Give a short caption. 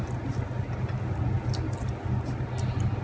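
Wet squelching and light slapping of hands rubbing melted butter over a raw chicken's skin, in many small irregular squishes, over a steady low hum.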